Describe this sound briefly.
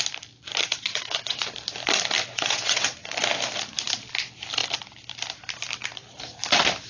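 Gift-wrapping paper crinkling and rustling as it is handled and folded, in irregular crackles.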